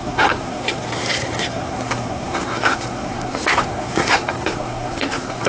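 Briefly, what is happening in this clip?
Spoon scraping and clicking against a tin of canned dog food as the food is scooped out onto a small dish.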